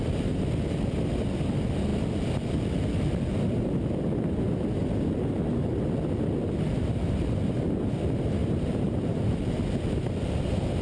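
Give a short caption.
Yamaha MT-09 Tracer's three-cylinder engine running at speed under a steady rush of wind on the microphone, without a break.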